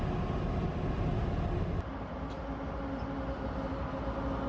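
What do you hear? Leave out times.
Freight train running past, its diesel locomotives and rolling tank cars heard from inside a moving car over road and engine noise.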